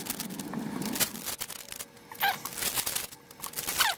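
Foil wrapper of a trading card pack being torn open and crinkled, with many small clicks of handling and a couple of brief squeaks.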